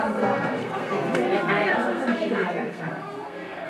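Overlapping chatter of several visitors' voices, continuous and a little quieter near the end.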